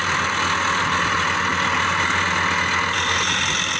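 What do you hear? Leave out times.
Steady idling sound of a tractor engine, as played with toy tractors.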